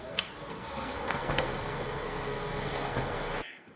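Steady mechanical background noise with a couple of faint clicks, cut off abruptly near the end.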